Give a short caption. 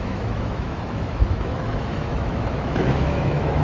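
Road traffic: a van's engine and tyres passing at low speed.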